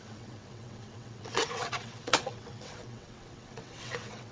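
Hands handling paper cards and small items from an unboxed crate: a few soft rustles and light clicks, the sharpest about two seconds in, over a steady low hum.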